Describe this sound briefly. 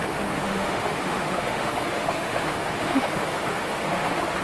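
Shallow rocky stream running steadily and trickling over stones.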